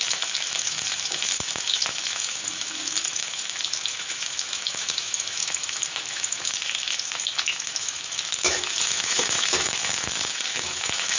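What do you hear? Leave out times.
Chopped onions sizzling and crackling in hot mustard oil in a metal kadai, stirred with a metal spatula in the later part.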